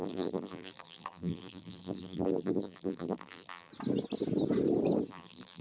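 Newly hatched chicks peeping constantly in short high chirps. Over them come several bursts of rapid, low tapping as the hen and chicks peck at feed on a plate.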